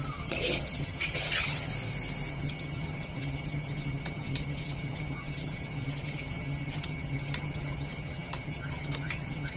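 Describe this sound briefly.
Stir-frying in a wok: a metal spatula scrapes and knocks against the pan in quick strokes while dried shrimp and other food sizzle in hot oil.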